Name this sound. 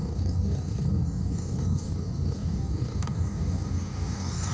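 vehicle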